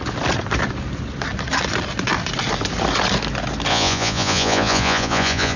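Clear plastic document folder being handled, its stiff plastic crinkling and clicking in irregular bursts, loudest near the end.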